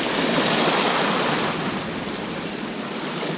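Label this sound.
ocean waves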